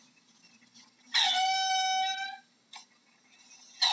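Mongoose calling: two long, loud calls held on one steady pitch, each lasting about a second and coming a little under three seconds apart, with a brief squeak between them.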